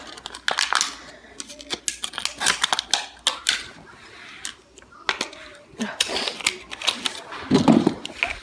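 A toy's plastic and cardboard packaging being handled and pulled open by hand: a string of irregular sharp clicks, taps and crackles.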